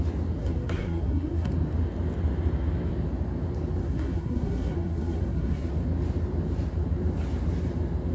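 A spatula stirring thick oat cookie dough in a glass mixing bowl, with soft scrapes and a few light clicks against the glass, over a steady low hum.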